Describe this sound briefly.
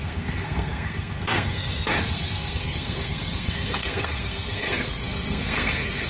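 Metal hand tools clinking and knocking against an auto-rickshaw starter motor's bendix drive while it is held in a steel pipe and its lock is fitted. There are scattered sharp knocks, a few louder ones, over a steady low rumble.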